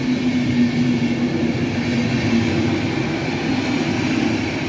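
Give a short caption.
Electric-hauled Intercity passenger train passing through without stopping.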